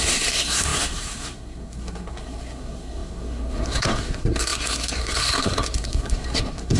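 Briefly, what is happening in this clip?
Trading-card pack wrappers crinkling as the packs are handled and torn open, with small clicks and rustles from the cardboard box.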